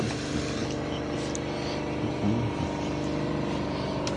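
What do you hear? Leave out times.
Air compressor running steadily with an even mechanical drone, inflating lift bags under a sunken sailboat.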